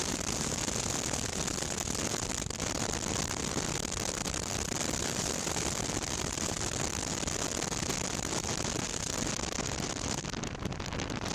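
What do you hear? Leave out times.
Wind rushing over a helmet-mounted camera's microphone, mixed with the 645 cc V-twin engine of a 2019 Suzuki V-Strom 650 running steadily at road speed.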